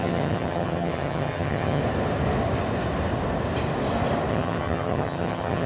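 Westbound BNSF domestic intermodal freight train rolling away, a steady rumble of its cars' wheels on the rails as the tail end recedes. A faint, brief high squeal about four seconds in.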